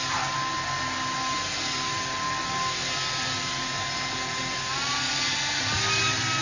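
Handheld hair dryer blowing steadily on a dog's long coat, with a thin whine that steps up slightly in pitch about four and a half seconds in.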